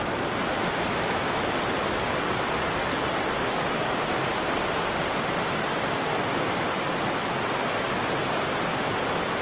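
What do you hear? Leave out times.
River rapids rushing over rocks, a steady, unbroken roar of water.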